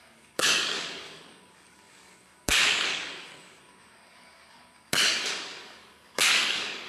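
Four .22 smallbore target rifle shots, spaced irregularly over several seconds. Each is a sharp crack followed by a long echo in the hall.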